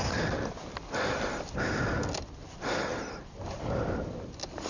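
A person breathing hard close to the microphone, with heavy breaths about once a second.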